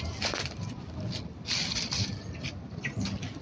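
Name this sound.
monkey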